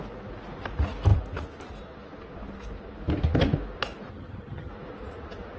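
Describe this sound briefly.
Cardboard boxes and a small metal-cased network switch being handled on a desk: scattered knocks, taps and cardboard rustling as things are set down, moved and packed into foam-lined boxes.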